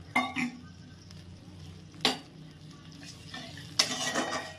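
A spatula knocking against a kadai a few times, then stirring and scraping through the cooked masala and water near the end, over a faint sizzle from the pan.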